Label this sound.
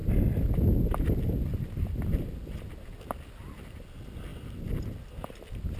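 footsteps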